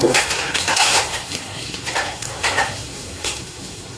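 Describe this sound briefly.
Small chapila fish (Indian river shad) frying in oil in a kadai: a steady sizzle, with a flat spatula repeatedly scraping and knocking against the pan as the fish are turned.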